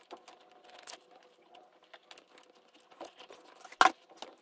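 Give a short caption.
Heat gun blowing hot air onto heat-shrink tubing, a steady rush of air with a thin high whine.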